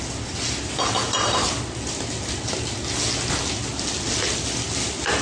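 Metal clinks and scrapes of a spoon stirring minced meat in a stainless steel mixing bowl, with a small steel bowl being handled: two sharp clinks about a second in, and a quicker run of clinks near the end.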